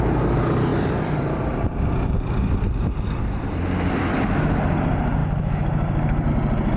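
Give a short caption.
Heavy diesel logging trucks driving past on a highway one after another. Each engine is pulling under load, with tyre and road noise that swells and fades as the truck goes by.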